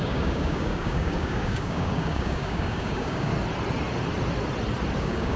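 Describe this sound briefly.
Steady outdoor city ambience: a low rumble of passing traffic mixed with wind buffeting the microphone.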